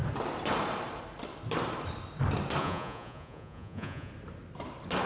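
Squash rally: the ball cracks off rackets and the court walls about every second, each hit trailing a ringing echo in the hall.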